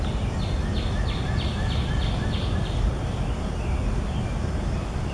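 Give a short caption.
Outdoor ambience with a steady low rumble and scattered songbird chirps.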